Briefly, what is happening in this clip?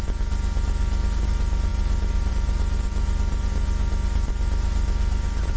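A loud, steady electrical hum with a few fixed higher tones over it, unchanging throughout and with no voices: the program sound has dropped out and hum or buzz has taken its place, an audio fault in the broadcast feed.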